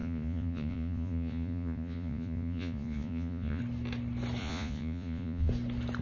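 A person chewing a mouthful of brisket sandwich, with soft wet chewing sounds over a steady low hum. A single dull thump comes about five seconds in.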